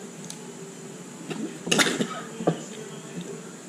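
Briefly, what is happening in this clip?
Spoon and fork clicking and scraping on plates during a meal.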